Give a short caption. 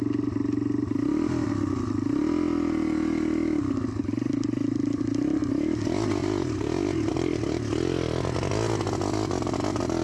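Four-stroke dirt bike engine idling steadily.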